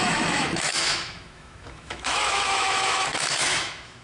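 Cordless impact wrench hammering in two long bursts, the first ending about a second in and the second running from about two to nearly four seconds in, as it drives the lug bolts of a new off-road wheel into the hub.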